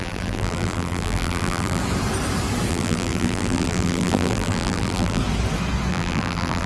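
Steady city street traffic noise: a low rumble of passing road vehicles.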